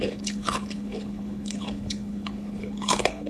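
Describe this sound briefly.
Hard clear ice being bitten and chewed, a run of irregular sharp crunches.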